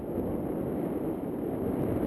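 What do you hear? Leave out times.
Loud, steady wind rushing and buffeting over an action camera's microphone as a tandem paraglider flies, a dense low rumble with no breaks.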